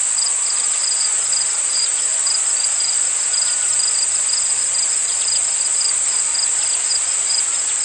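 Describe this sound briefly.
A chorus of insects such as crickets: a steady high-pitched buzz with a faster, rapidly pulsing trill just below it, unchanging throughout.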